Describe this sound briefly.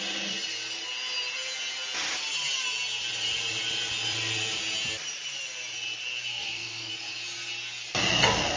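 Angle grinder with a thin cutting disc cutting a notch into steel angle iron held in a vise: a steady whine with a hissing rasp.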